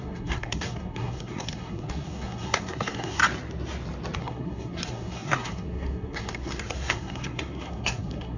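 Hands peeling open the packaging of an airsoft M4 magazine: scattered small clicks, ticks and crinkles over a low steady hum.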